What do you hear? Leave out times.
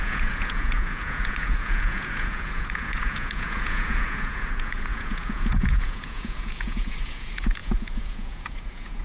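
Mountain bike descending a wet dirt trail: a steady rushing noise of tyres on wet ground, with a few heavy knocks as the bike hits bumps.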